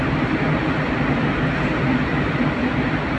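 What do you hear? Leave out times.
Steady engine and tyre noise heard from inside a vehicle's cabin while driving through a road tunnel.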